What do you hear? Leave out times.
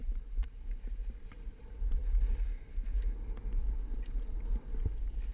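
Wind buffeting the microphone as a skier moves downhill, a rumble that rises and falls throughout.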